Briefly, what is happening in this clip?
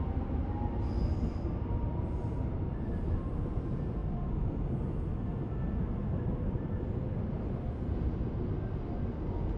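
Seoul Subway electric train running on the rails with a steady rumble.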